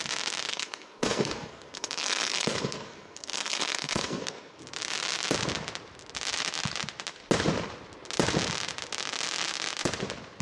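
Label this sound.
fireworks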